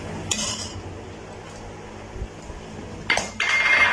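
A perforated metal skimmer scrapes against a metal kadai while stirring raisins and nuts in ghee. The louder scrape, with a faint metallic ring, comes near the end. About half a second in there is a brief soft rustle as the raisins are tipped into the pan.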